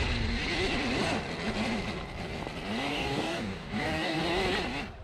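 Husqvarna EE 5 electric mini dirt bike's motor whining as it rides, its pitch rising and falling with the throttle, over heavy wind rumble on the microphone. It drops away near the end.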